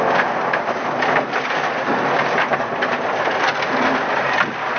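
Gravel and stones hitting the underside and wheel arches of an Audi 80 quattro rally car driving fast on a gravel road, heard inside the cabin as a dense crackling rattle.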